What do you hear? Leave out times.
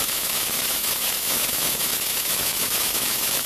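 Lit bomb fuse sizzling and crackling as it burns down.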